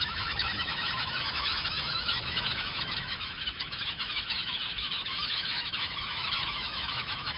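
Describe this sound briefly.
A large flock of flamingos calling continuously in a dense honking chatter, with a low rumble swelling and fading a few times.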